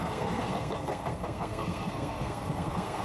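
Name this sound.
train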